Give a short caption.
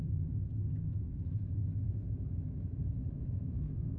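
Car driving along, a steady low rumble of engine and tyre noise.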